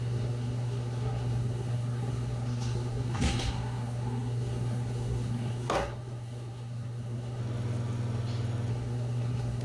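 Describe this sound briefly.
A steady low hum, like a motor running.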